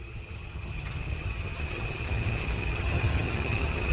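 Steady low hum and hiss with a thin, high-pitched whine, slowly growing louder, and a couple of faint clicks near the end.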